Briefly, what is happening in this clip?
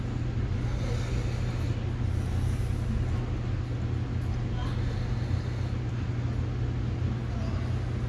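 A steady low hum.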